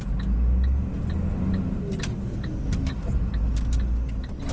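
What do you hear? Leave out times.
Iveco truck's diesel engine running, heard inside the cab while driving.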